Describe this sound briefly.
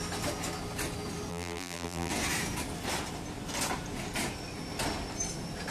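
Harsco track renewal train at work.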